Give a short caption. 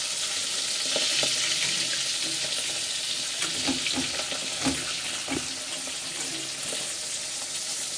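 Small fish pieces sizzling steadily in hot oil in a metal kadai as they are shallow-fried, with a few light knocks and scrapes against the pan as the pieces are turned.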